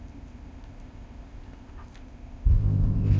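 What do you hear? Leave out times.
Low hum inside a parked car with faint small mouth clicks from chewing and lip-licking.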